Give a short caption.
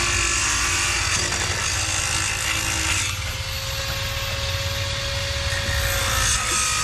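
Steady power-tool noise.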